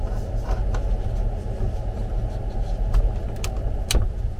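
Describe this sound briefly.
Steady low hum of room air in a small enclosed space, with a few sharp clicks.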